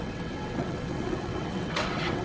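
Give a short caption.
Large-format inkjet printer running while printing a vinyl banner: a steady mechanical hum with a thin high whine.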